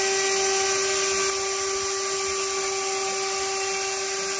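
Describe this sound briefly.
CNC router spindle running with a steady high whine while its cutter skims about a millimetre off the face of a glued-up wooden pattern block to flatten a bow.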